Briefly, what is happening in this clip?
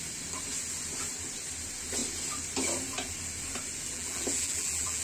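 Spiced chicken pieces sizzling in hot oil in an aluminium pan, with a steel spatula scraping and knocking against the pan at an irregular pace as the meat is stirred and browned (kosha) for curry.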